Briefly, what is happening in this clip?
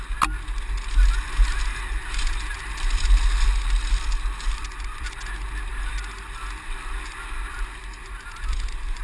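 Mountain bike riding down a rough dirt trail: wind buffeting the bike-mounted camera's microphone and the bike rattling over the ground.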